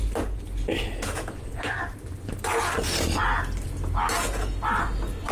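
Metal ladle stirring thick gravy in a nonstick kadai: scattered scrapes and light knocks of the ladle against the pan, thickest around the middle.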